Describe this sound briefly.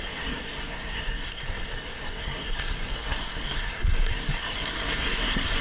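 Motorcycle engine running at road speed, its pitch rising and falling as the bike speeds up and eases off, under heavy wind rumble on the microphone.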